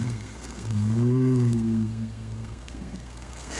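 A man's low, wordless vocal sound held for about two seconds, starting about half a second in, its pitch rising a little and then sinking back.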